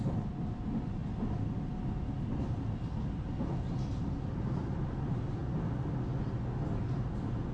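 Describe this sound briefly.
Dalian Metro Line 12 train running between stations, heard from inside the car as a steady low rumble of wheels on track.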